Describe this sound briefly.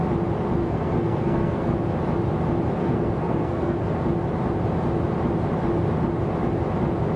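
Steady engine drone of a ship under way, with a constant mid-pitched hum over a rushing noise.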